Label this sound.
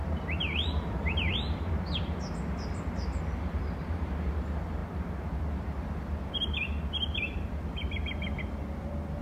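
birds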